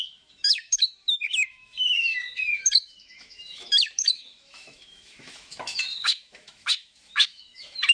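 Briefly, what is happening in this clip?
Oriental magpie-robin (kacer) singing almost without pause: a fast, varied run of short whistles, sweeping notes and sharp clicks, broken by only brief gaps.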